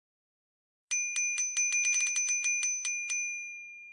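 Bicycle bell rung in a quick trill of about a dozen strikes starting about a second in, then left to ring out and fade.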